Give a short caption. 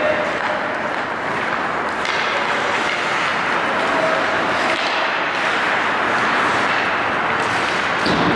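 Ice rink sound during a hockey game: a steady hiss of skates and play on the ice, with faint distant shouts from the players.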